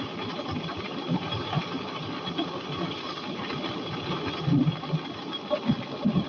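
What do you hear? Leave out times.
Flexwing microlight trike's engine and pusher propeller droning steadily in cruise flight, with a constant high whine.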